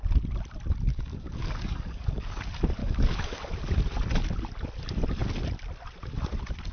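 Wind buffeting the microphone in uneven gusts, over seawater sloshing and lapping close by.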